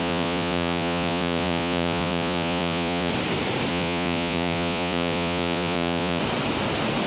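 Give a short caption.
Yudaki waterfall, a broad cascade of water sliding down a steep rock face, rushing with a steady, even hiss.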